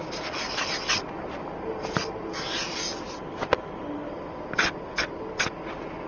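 Handling noise from a hand rubbing and brushing against the camera, in short scratchy bursts, with a sharp click about three and a half seconds in.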